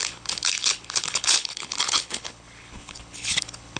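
Foil trading-card booster pack wrapper crinkling as it is handled, a quick run of sharp rustles over the first two and a half seconds, then quieter.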